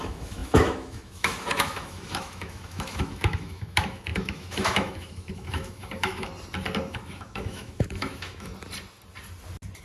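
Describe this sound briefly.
Irregular clicks, knocks and light rattling of chrome shower fittings being handled and hand-threaded onto a shower arm.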